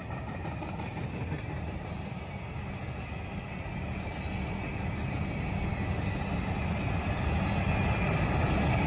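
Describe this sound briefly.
CSX freight train approaching and passing on the rails.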